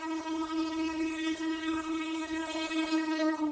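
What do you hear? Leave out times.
Electric multiple unit (EMU) train's horn sounding one long, steady blast as the train approaches, growing louder.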